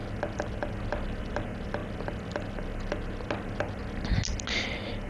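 Stylus tip tapping and ticking on a tablet's glass screen during handwriting: a rapid, uneven run of faint clicks, several a second, over a low steady hum, with a brief soft hiss near the end.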